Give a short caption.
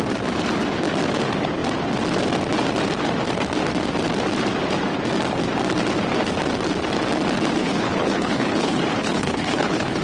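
Aerial fireworks barrage: many shells bursting over one another, merged into one steady, loud rumble with no single bang standing out.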